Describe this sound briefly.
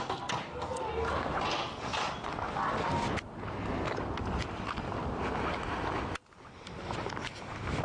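Indistinct voices over hurried footsteps and camera handling noise.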